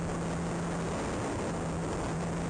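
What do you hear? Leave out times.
Onboard sound of a Super Cub park-flyer RC plane's electric motor and propeller in flight, picked up right behind the propeller with wind rushing over the microphone.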